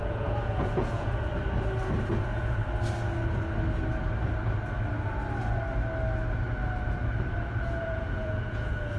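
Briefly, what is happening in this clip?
Sotetsu 12000 series electric train running, heard from inside the passenger car: a steady rumble of wheels on track.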